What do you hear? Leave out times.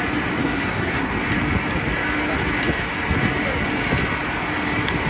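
Steady riding noise from a noisy bicycle rolling along a wet paved path: tyre hiss on the wet surface mixed with the bike's own rattle.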